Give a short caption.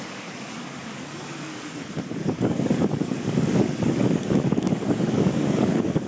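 A car on a rain-soaked street.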